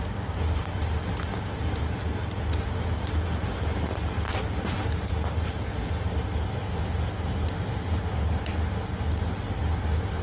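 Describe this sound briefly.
Scattered light clicks and metal ticks as a small tool on a key ring pries at the edge of a laptop keyboard's metal backing plate, with the keys jangling on the ring.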